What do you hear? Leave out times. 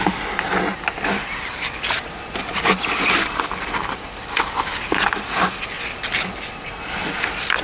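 Stiff pages of a hardcover photo book being turned and handled: repeated swishes and scrapes, with sharp clicks and taps throughout.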